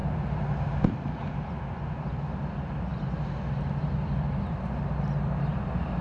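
Boeing 787-8 Dreamliner's jet engines running steadily as the airliner rolls along the runway: a low, even hum over a broad rumble. A single sharp click about a second in.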